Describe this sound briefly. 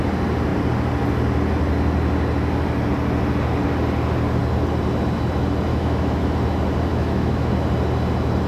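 JR HC85 series hybrid diesel railcar standing at the platform, running at a standstill with a steady low hum.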